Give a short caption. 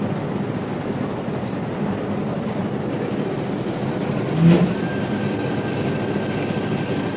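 Steady din of factory-floor machinery.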